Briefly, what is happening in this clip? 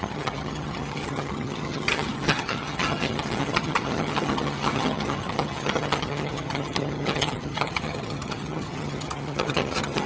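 Mobile car crusher's hydraulic press running with a steady drone as it flattens a stack of cars.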